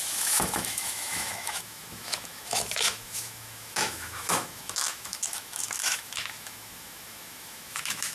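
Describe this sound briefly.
Thin plastic packaging of a gouache paint set crinkling and tearing as it is handled.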